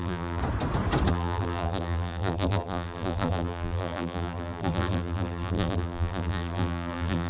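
A tourist road train running, heard from inside its open-sided carriage: a steady low rumble with frequent clicks and knocks as the carriage rattles.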